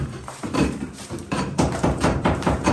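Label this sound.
pick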